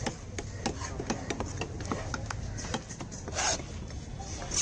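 Heavy fish-cutting knife chopping through fish pieces onto a wooden log chopping block: a quick, irregular run of sharp knocks, several a second, mostly in the first three seconds.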